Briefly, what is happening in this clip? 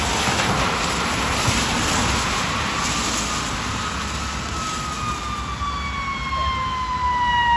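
Ambulance siren on a wail setting.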